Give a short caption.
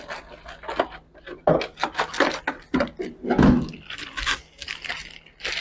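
Plastic drone propeller blades and drone parts being handled and fitted: irregular small clicks, scrapes and rustles, over a faint steady hum.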